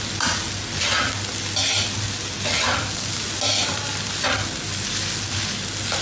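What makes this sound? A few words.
stirring wok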